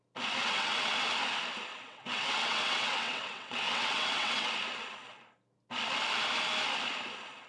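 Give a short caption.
Electric food processor pulsing in about a dozen short bursts, each starting abruptly and winding down as the motor stops, its blades chopping basil, walnuts and garlic into pesto while olive oil is drizzled in through the feed tube.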